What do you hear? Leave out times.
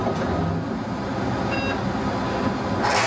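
Diesel engine of a ČD class 854 railcar running steadily, heard from inside the driver's cab as the train travels.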